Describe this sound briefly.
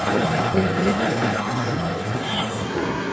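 Street traffic: a steady hum of cars on the road.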